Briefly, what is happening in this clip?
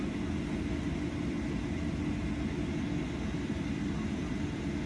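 Steady low rumble of engines and airflow heard inside the cabin of a Boeing 737-800.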